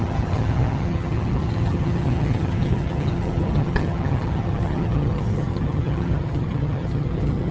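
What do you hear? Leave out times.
Town street ambience: a steady low rumble of road traffic with passers-by talking in the background.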